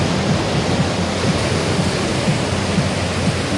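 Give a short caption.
Ocean waves: a steady, even rush of surf.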